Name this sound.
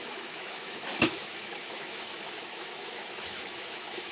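ambience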